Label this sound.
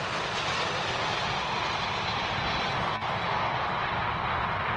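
jet airliner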